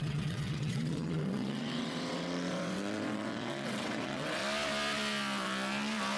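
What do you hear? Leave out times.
A drag-race pickup truck's engine idling with a choppy, lopey beat.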